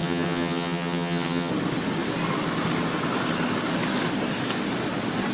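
Steady outdoor ambience of busy canal traffic: a low, even hum of motorboat engines under a wash of crowd noise, with no distinct single event.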